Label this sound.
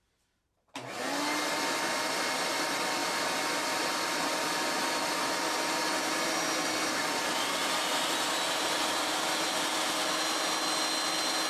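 router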